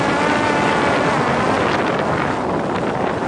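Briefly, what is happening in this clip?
Parrot Disco fixed-wing drone's electric pusher-propeller motor buzzing steadily in flight.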